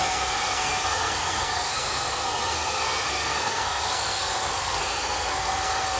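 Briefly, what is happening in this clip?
Parkside PFS 450 B1 HVLP paint sprayer running steadily while spraying thinned paint: a loud, even whirring hiss from its 450 W blower motor. The hiss wavers gently in tone as the gun sweeps back and forth.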